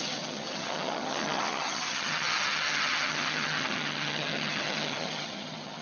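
Sea waves breaking and washing up a shingle beach: a steady rush of surf that swells about one and a half seconds in and eases near the end, with a couple of sharp clicks.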